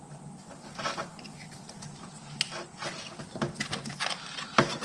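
Hands handling outboard motor wiring harness plugs and cables: a scattered run of light plastic clicks and rustles, the sharpest click near the end, over a steady low hum.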